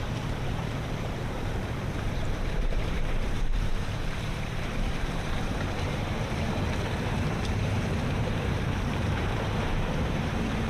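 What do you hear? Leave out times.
Passenger boat under way on a lake.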